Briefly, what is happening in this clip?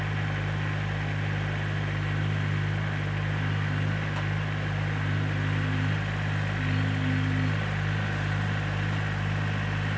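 Kubota BX2680 compact tractor's three-cylinder diesel engine running steadily.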